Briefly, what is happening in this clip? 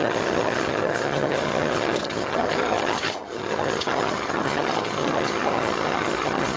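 Platen letterpress printing press running, its moving parts clattering in a steady repeating rhythm as sheets are hand-fed for debossing.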